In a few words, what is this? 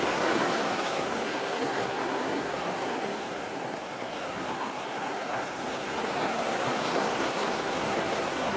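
waves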